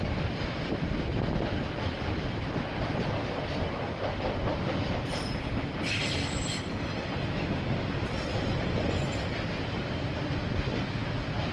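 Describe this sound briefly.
KiwiRail freight train's wagons rolling past on the rails with a steady rumble and clatter, punctuated by a few sharp knocks.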